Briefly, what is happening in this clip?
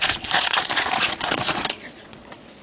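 A Goodwin Champions trading-card pack wrapper being torn open and crinkled by hand.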